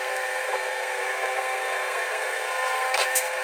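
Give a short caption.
Small hand clamps being handled on a wooden build board.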